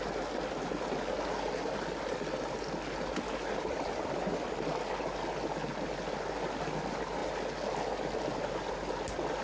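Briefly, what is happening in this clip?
Water flowing and swirling steadily in a whirlpool.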